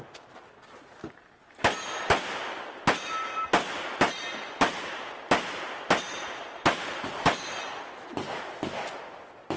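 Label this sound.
handgun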